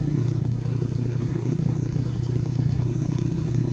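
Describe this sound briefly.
Small motorcycle engine running steadily at an even cruising speed, heard from the moving bike, with a constant drone and no change in pitch.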